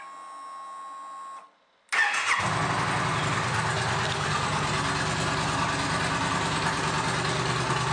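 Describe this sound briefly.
2009 Yamaha V Star 950's air-cooled V-twin, fitted with a Vance & Hines 2-into-1 exhaust, started up.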